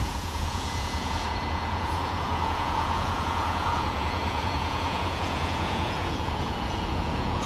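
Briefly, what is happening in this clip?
CSX SD40-3 diesel-electric locomotive with a 16-cylinder EMD 645 engine, running steady and low as it pulls a freight train slowly past.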